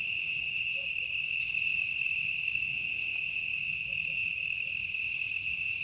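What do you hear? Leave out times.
Steady outdoor chorus of crickets and other insects trilling.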